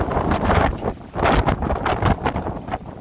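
Gusty wind buffeting the microphone, rising and falling in gusts and easing briefly about a second in.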